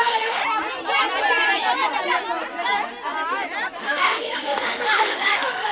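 A crowd of schoolchildren chattering and calling out all at once, with a few sharp taps near the end.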